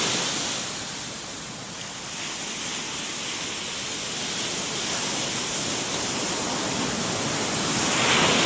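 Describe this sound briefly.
Surf: waves breaking and washing up a beach.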